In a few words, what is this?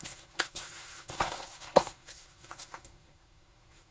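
plastic packaging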